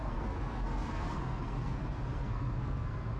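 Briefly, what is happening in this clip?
City street ambience: a steady low rumble of traffic.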